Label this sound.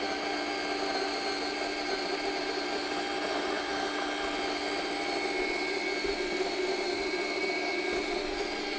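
coffee grinder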